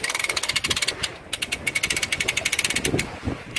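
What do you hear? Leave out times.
Boat trailer's hand winch being cranked.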